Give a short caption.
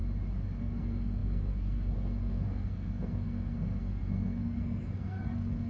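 Cabin noise inside the Soekarno-Hatta airport line's electric train running at speed: a steady low rumble of wheels on the track, with a constant hum and a faint steady high whine.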